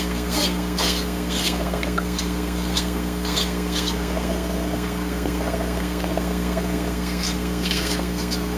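A whittling knife shaving small cuts off a carved wooden bird: short, faint scraping strokes, about two a second at first, then fewer, with another cluster near the end. A steady low hum runs underneath.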